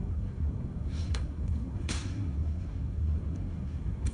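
Cellophane wrapper of a roll of Smarties candies crinkling in a few short rustles as a cat paws at it, with a cluster of crinkles near the end.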